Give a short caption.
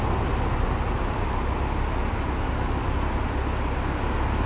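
Steady road traffic noise at an intersection, with cars idling at a red light and no revving.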